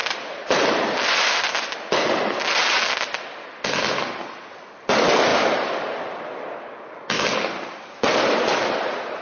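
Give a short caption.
A Red Lantern Luftalarm 500-gram fireworks cake firing.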